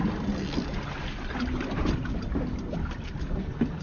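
Water lapping and sloshing against the hull of a small fishing boat, with a steady low rumble of wind on the microphone and a few small knocks and clicks.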